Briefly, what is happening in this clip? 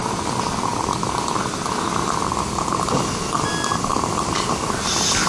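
Dental saliva ejector sucking steadily in a patient's open mouth.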